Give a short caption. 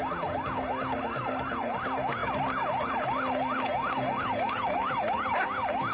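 Police siren in a fast yelp.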